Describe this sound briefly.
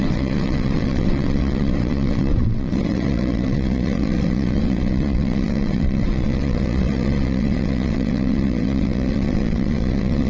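Steady low rumble of a car's engine and tyres on the road while driving.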